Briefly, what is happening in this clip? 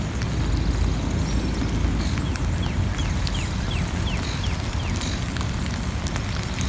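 Light rain pattering and dripping in many small ticks, with birds chirping faintly now and then over a low steady rumble.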